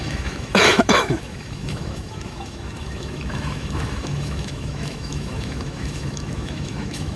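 A person coughs twice in quick succession, loud and close, about half a second in, over a steady low background.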